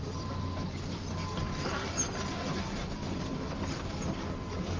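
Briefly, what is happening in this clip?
Radio-controlled model excavator working as it digs, giving a steady mechanical running sound of motors and gears.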